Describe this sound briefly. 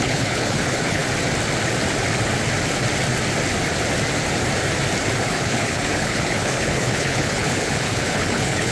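Stream water rushing steadily over a low weir and rapids, an even noise with no breaks.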